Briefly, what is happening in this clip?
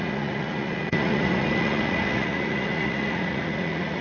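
Bell 206 helicopter in flight, heard from inside the cabin: a steady turbine and rotor drone with a thin high whine over it, swelling slightly a few times.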